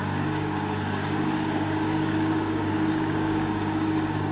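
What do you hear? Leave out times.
Small Kubota diesel tractor engine running steadily while the tractor works a flooded rice paddy on cage wheels, growing slowly louder.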